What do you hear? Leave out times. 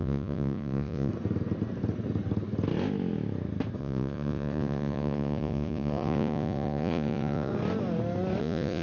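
Motorcycle engine running.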